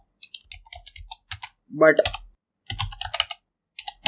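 Typing on a computer keyboard: a run of quick key clicks lasting about a second and a half, then a few more keystrokes after a short pause.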